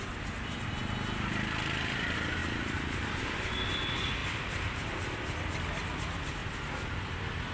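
Busy street-market ambience: a steady wash of passing traffic with indistinct voices in the background.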